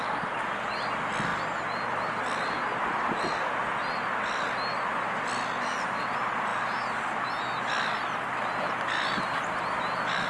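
A bird repeating short, high chirps about twice a second over a steady outdoor hiss.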